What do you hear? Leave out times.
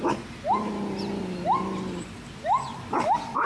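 Animal calls.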